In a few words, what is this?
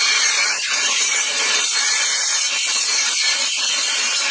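band saw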